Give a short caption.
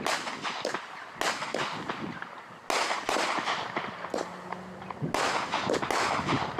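Firedrake consumer firework firing a rapid string of small aerial shots that pop and burst overhead.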